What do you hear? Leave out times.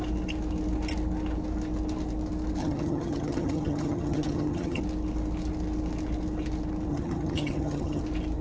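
Steady hum and low rumble inside a car cabin, with one constant drone, and faint scattered clicks from chewing.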